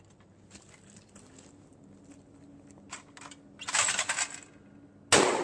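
A single 12-gauge shotgun blast from a Lynx 12 AK-pattern semi-automatic shotgun firing birdshot, about five seconds in, with a long echoing tail. About a second before it comes a brief rattling clatter, and before that a few light handling clicks.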